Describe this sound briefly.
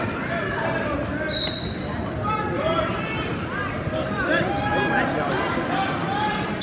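Overlapping voices of a crowd in a gym hall.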